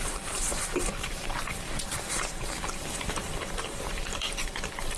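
Close-miked chewing of a mouthful of braised ox knee, with small wet mouth clicks. A few sharp clicks of chopsticks against a metal bowl come near the end.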